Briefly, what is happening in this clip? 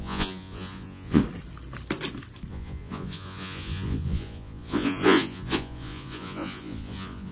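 Packing tape being pulled and cut off a cardboard box.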